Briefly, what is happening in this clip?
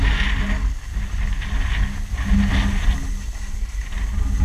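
Wind buffeting the camera microphone while skiing, a low rumble under a rushing hiss of skis sliding and scraping over groomed snow that swells and fades with the turns.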